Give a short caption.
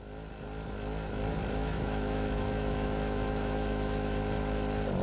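Small two-stroke portable generator engine running under the load of a bank of halogen lamps.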